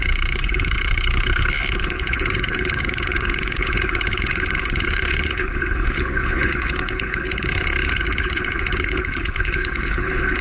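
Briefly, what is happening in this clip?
Two-stroke kart engine (BMB HAT) heard onboard, running at high revs.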